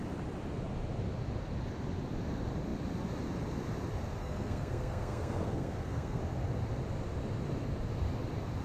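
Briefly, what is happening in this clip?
Surf breaking and washing around close to the water, with wind buffeting the microphone in a steady low rumble.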